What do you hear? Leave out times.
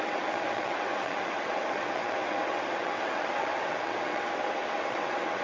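Steady hum of city street traffic, an even wash of noise with a faint steady whine running through it.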